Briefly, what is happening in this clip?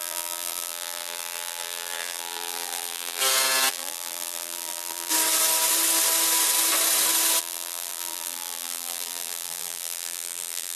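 Benchtop thickness planer starts up with a motor whine and the noise of its cutterhead taking dried glue off a glued-up hardwood board. Its pitch shifts a couple of times as the board feeds through.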